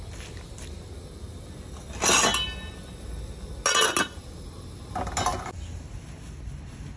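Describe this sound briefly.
A steel ladle stirring in an aluminium cooking pot, knocking against its side in a string of sharp clanks, some of them ringing briefly.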